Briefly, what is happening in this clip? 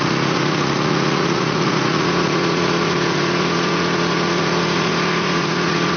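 ASP FS400AR five-cylinder four-stroke radial model aircraft engine running steadily on its first start.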